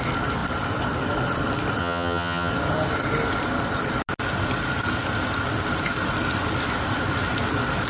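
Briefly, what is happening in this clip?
Hot oil sizzling and crackling steadily as fish shaami kebabs shallow-fry in a pan, with many small pops.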